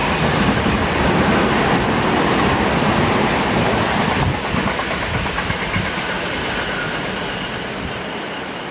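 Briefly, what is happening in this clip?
Tokyo Metro 6000 series electric commuter train running past on the track.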